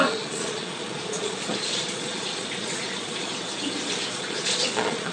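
Kitchen sink tap running faintly while hands are rinsed under it. A brief louder sound with a falling pitch comes about a third of half a second in.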